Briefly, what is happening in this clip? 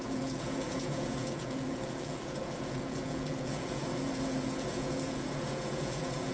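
CO2-shielded flux-cored arc welding (FCAW) running a continuous arc up a vertical joint: a steady arc hiss and crackle with a low steady hum beneath it.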